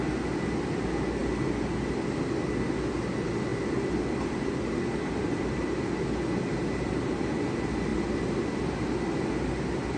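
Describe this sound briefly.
French fries processing line machinery running.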